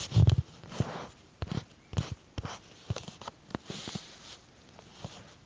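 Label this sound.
handling noise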